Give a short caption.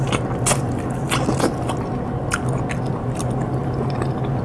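Close-up eating sounds: a person biting and chewing chicken eaten by hand, with many short, scattered mouth and lip clicks.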